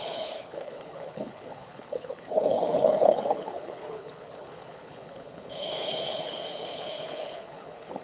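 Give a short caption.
Scuba diver breathing through a regulator underwater.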